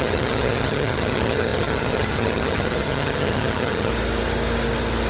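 Steady background hum with an even hiss, from an appliance or fan running in the room, with no distinct events.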